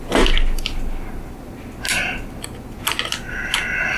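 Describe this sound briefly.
Irregular sharp clicks and knocks of the iRiver iHP-120 MP3 player's metal end cap and casing being pressed and forced together by hand, with short bouts of scraping between them. The casing is a tight fit over a new battery that is thicker than the original.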